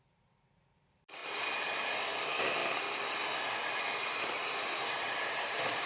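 Electric hand mixer running at a steady speed, its beaters whipping a thick mixture in a stainless steel bowl. It cuts in abruptly about a second in.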